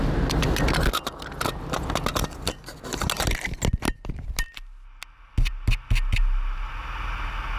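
Sharp clicks, knocks and scrapes of fingers handling an action camera in its plastic housing and mount, heard close up through the camera's own microphone. The clicks come thick for the first four seconds or so and thin out, leaving a low steady hum.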